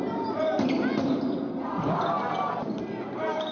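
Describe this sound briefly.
Basketball being dribbled on a sports-hall floor amid live play, with players' and spectators' voices calling out throughout.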